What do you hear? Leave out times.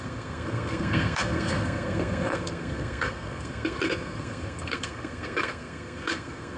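Chunks of hardened cornstarch being bitten and chewed: irregular sharp crunches and clicks.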